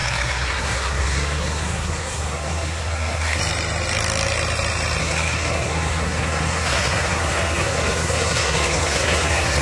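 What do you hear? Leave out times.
Massey Ferguson 240 tractor's three-cylinder diesel engine running hard, pulling a trolley heavily overloaded with sugar cane.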